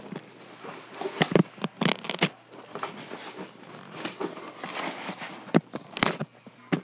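Handling noise from a phone being moved and gripped: fingers rubbing and knocking against the microphone in an irregular run of scratches and knocks, with louder bumps about 1.5 seconds in and again near the end.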